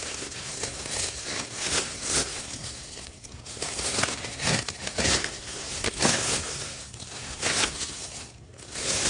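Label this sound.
dry leaves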